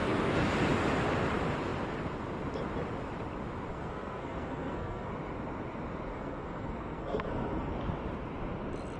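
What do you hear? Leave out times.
Sea surf washing steadily.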